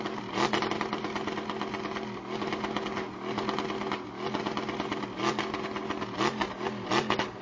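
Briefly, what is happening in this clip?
First-generation Audi R8 engine revving while stationary.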